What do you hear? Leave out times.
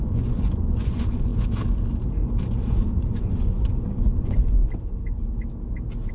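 Car cabin noise while driving.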